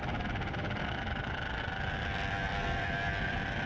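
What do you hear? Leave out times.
Superbike engine running steadily at cruising speed, its pitch holding level, over a dense rushing noise.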